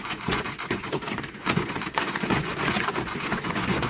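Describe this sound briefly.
Small hand file rasping on the edge of a clear plastic reproduction part. It makes a steady run of fine scratchy strokes with a few short pauses as the part is shaved down to fit.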